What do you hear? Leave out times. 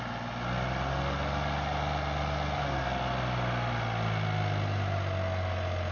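New Holland 3630 tractor's diesel engine labouring as it tries to haul a heavily loaded sugarcane trolley out of soft ground.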